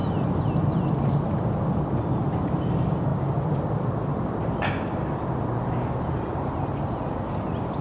Milburn Ln, Austin, TX, USA - Mansell Bridge
Recording facing the east. A quiet afternoon that still has a lot of activity in the distance. Some birds, the nearby bridge, and some arriving aircraft.